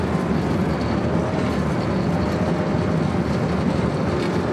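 Tank driving fast over a sandy track, heard from on board: a loud, steady rumble of engine and running gear, with a faint whine above it.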